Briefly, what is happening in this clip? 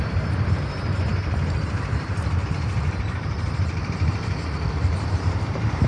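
Steady low road and wind noise inside a moving car.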